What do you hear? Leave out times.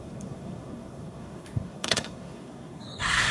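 Small RC axle parts clicking as they are handled and set down on a rubber work mat, a few separate taps.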